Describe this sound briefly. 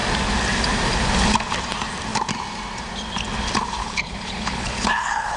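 Stadium crowd cheering and applauding a winner.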